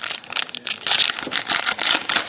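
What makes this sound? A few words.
foil wrapper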